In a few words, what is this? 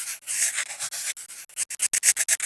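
drawing strokes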